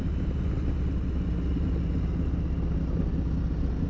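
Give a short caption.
Harley-Davidson Road Glide's Milwaukee-Eight 114 V-twin with an aftermarket D&D 2-into-1 exhaust, heard from the rider's seat while pulling away from a stop.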